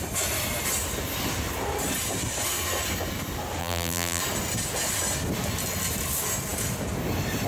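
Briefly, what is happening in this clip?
Freight train of covered grain hopper cars rolling past close by: a steady rumble of steel wheels on rail with clicking over the rail joints, and a high wheel squeal that comes and goes.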